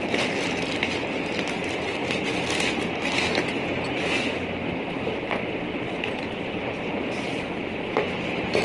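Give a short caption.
Plastic packaging and bubble wrap being handled and pulled open, crinkling and crackling with irregular sharp snaps over a steady hiss.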